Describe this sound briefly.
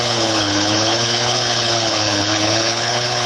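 Freshly rebuilt Husqvarna 480 CD two-stroke chainsaw, with a new cylinder and piston, running at full throttle through logs. Its pitch dips and recovers over and over as the chain loads up in the wood.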